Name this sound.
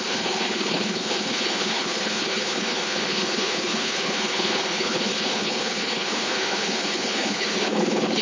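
circular saw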